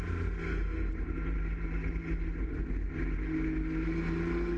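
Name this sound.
race car engine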